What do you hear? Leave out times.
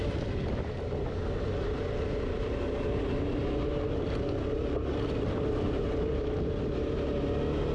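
Suzuki V-Strom 650 XT's V-twin engine running steadily at an even pitch while riding on a dirt track, over a constant low rumble.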